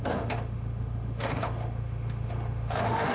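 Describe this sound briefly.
A vehicle engine idles with a steady low hum while a few clicks and clanks of metal tie-down gear sound on a tow truck's steel flatbed.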